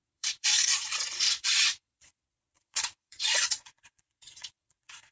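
Original factory plastic shrink-wrap being torn open on a sealed LP record sleeve: one long tear about half a second in, then several shorter tears and rustles.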